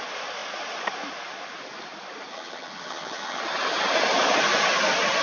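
Steady hiss of small sea waves washing on a beach, with some wind, growing louder about four seconds in. A single short click about a second in.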